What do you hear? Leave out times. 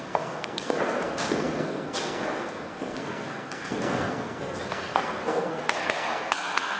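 Footsteps and shuffling on a concrete floor, with scattered knocks and taps.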